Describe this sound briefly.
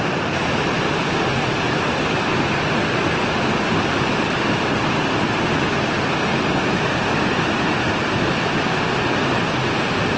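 Waterfall cascading over rock ledges into a pool: a steady, unbroken rush of falling water.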